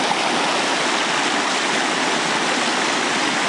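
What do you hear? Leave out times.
Mountain stream rushing and splashing over rocks.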